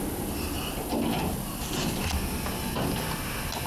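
Sliding doors of a Dover hydraulic elevator closing with a brief rumble, then a few sharp clacks and knocks, the loudest about two and a half seconds in.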